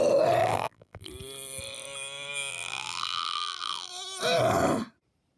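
A person's exaggerated vocal imitation of vomiting: a harsh retch about a second long, then a long groaning, gagging moan that ends in another loud retch.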